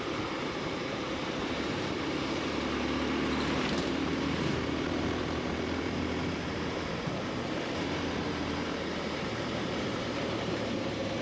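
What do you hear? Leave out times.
Motorcycle engine running steadily while riding along a road, under a loud, even rush of wind over the microphone.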